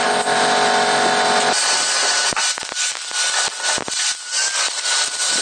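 A steady machine drone with several held tones, which cuts off sharply about one and a half seconds in. Then an angle grinder works the steel of a car body: an uneven scraping grind with a thin steady whine and frequent sharp clicks.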